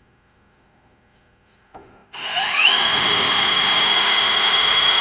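Cordless drill boring a pilot hole through an aluminium canopy panel: about two seconds in it spins up with a quick rising whine, then runs steadily at full speed.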